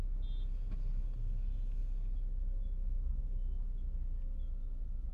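Low, steady rumble heard inside a car's cabin: engine and road noise while the car crawls in slow traffic.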